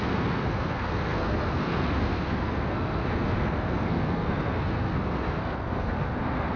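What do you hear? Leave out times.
Kawasaki Ninja sport motorcycle riding at steady speed, its engine running under heavy wind rush on the microphone.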